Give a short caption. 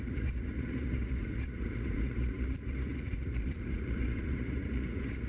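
Piaggio X9 Evo scooter running at a steady cruise, its engine and the rush of wind over the on-board camera's microphone blending into one continuous noise.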